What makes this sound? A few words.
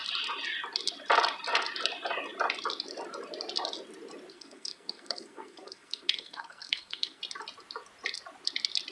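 rain drips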